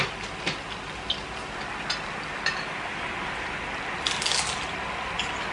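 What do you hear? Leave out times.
People eating at a table: faint chewing with a few light, short clicks and clinks of plates and cutlery scattered through, over a steady low room hiss.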